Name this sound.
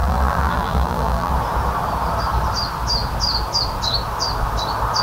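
songbird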